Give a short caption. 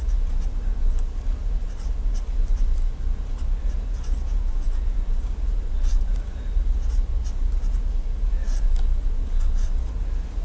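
A pen scratching on paper in many short strokes as an equation is written out, over a steady low hum.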